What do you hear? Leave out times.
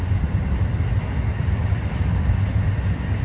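Double-stack intermodal freight train rolling past with a steady low rumble of its cars.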